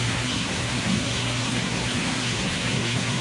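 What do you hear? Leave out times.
The four Rolls-Royce Merlin V12 engines of an Avro Lancaster bomber running together with their propellers turning, a loud, steady, deep drone that holds unchanged throughout.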